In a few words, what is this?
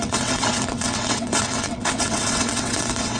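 welder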